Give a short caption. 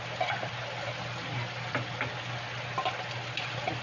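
Light ticks and taps over a steady low hum, as condensed cream of chicken soup is shaken out of a tin can into a glass bowl of water.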